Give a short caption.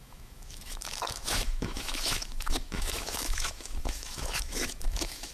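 Thick slime being squeezed, stretched and folded by hand, giving a quick run of sticky clicks and pops.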